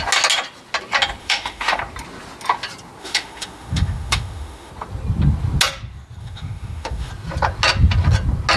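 Metal frame parts of a terrace-roof kit being fitted together by hand: a string of irregular light clicks and knocks. A low rumble runs through the middle and stops suddenly about eight seconds in.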